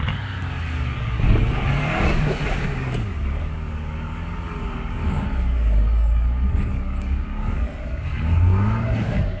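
Land Rover Defender engine revving as the 4x4 climbs muddy concrete steps off-road, the revs rising near the start and again late on, with the tyres losing grip on the steps.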